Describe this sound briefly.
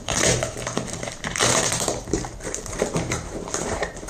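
Small cardboard box being opened by hand: flaps pulled back and cardboard scraping and crackling, with paper packing rustling.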